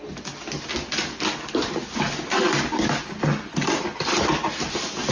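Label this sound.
packaging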